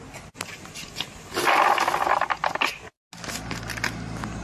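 Boiled corn kernels poured from a steel scoop into a plastic basin: a short rushing patter about one and a half seconds in, lasting just over a second. After that only a faint low hum with a few small ticks.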